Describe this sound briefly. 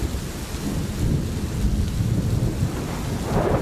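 Steady rain with distant thunder rumbling in several long rolls.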